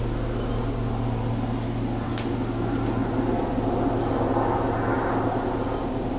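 Steady mechanical hum and whir, like a room fan or air-conditioning unit running, with a single sharp click about two seconds in.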